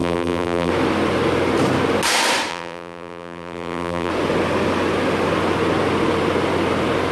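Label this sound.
clothes iron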